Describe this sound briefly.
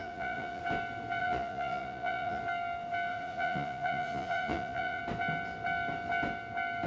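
Japanese railroad crossing warning bell ringing steadily in a fast repeating pattern, while a Kintetsu Hinotori limited express train runs through the crossing with many sharp wheel clicks over the rail joints.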